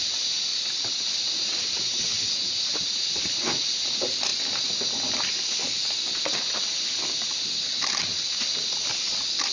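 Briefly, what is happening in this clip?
Steady, high, hissing drone of a rainforest insect chorus.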